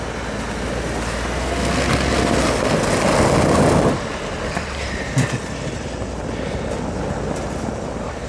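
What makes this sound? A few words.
4x4 truck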